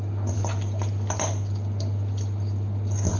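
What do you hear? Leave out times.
A hand squishing and kneading raw lamb chunks in an oily herb-and-lemon marinade in a stainless steel bowl: wet squelches and slaps.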